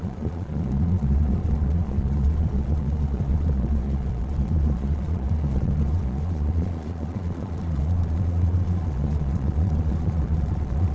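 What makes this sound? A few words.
road noise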